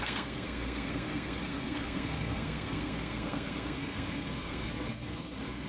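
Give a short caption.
Steady street-stall background noise, a low rumbling drone like nearby traffic or a burner.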